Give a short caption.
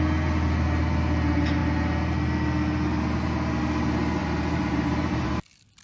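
Light clicks and scrapes of a plastic toy excavator on gravel.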